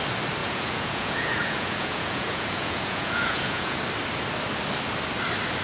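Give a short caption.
Outdoor ambience.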